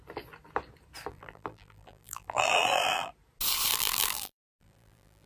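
Crunchy chewing: a run of small crisp clicks of food being bitten and chewed. About two and a half seconds in, two loud hissing bursts of about a second each follow one another.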